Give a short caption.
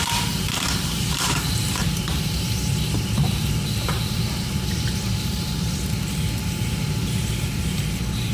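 Hand pepper mill grinding in short runs of sharp crunchy clicks, in three spells, over a steady low sizzle of steak on an electric grill pan.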